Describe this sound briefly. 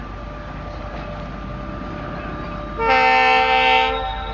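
WDP-4D diesel locomotive approaching with a steady low engine rumble that grows.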